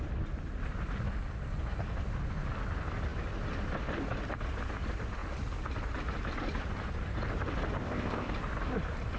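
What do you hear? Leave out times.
Mountain bike ridden fast down a dry dirt trail: tyres rolling over dirt and stones and the bike rattling over bumps, with steady wind rumble on the microphone.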